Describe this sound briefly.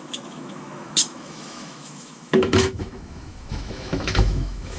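Plastic side-release buckle on a Maxpedition Proteus Versipack nylon hip pack clicking as it is worked.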